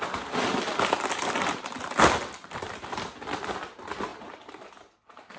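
A large plastic crisp packet being pulled open and handled, crinkling and crackling, with a sharp pop about two seconds in. The crinkling dies away after about four seconds.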